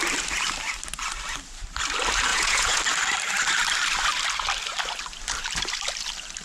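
Hooked bass splashing and thrashing at the surface of the water as it is reeled in, with uneven sloshing that is loudest around the middle and a few sharp clicks.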